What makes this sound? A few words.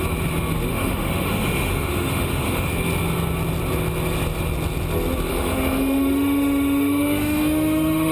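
race car engine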